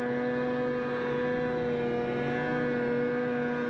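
Snowmobile engine running at a steady high pitch under throttle while riding, one even note with no change in revs.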